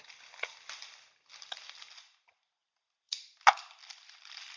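Clear plastic shrink wrap being cut and pulled off a cardboard box: crinkling rustles with a few small clicks, and one sharp snap a little past halfway.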